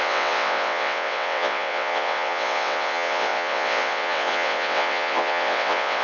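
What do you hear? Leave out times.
Push-pull passenger train passing: a line of Mk2 coaches propelled by a Class 37 diesel locomotive working at the rear, a steady rumble throughout.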